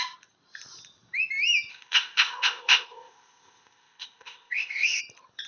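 Rose-ringed parakeet calling in short bursts: sharp calls, two rising-and-falling whistles, and a run of four harsh squawks about one and a half seconds in.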